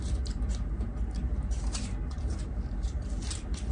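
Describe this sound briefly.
A spoon scooping and scraping halo-halo, a shaved-ice dessert, in a cup, with irregular small clicks and crunches. A low steady hum runs underneath.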